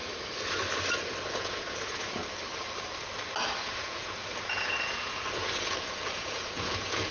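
Tomato, onion and spice soup base sizzling steadily in a stainless steel stockpot while cubes of raw pumpkin are tipped in, with one sharp knock about three and a half seconds in.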